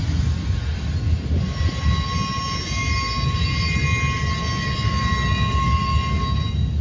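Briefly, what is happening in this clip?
Double-stack container freight train rolling past with a steady low rumble of wheels on rail.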